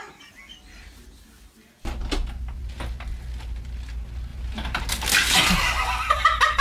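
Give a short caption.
People laughing in short choppy bursts.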